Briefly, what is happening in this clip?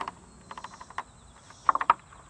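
Wooden pegs knocking and rattling in the holes of a wooden peg-board beam as a climber hanging from it pulls them out and jams them into the next holes: irregular sharp knocks.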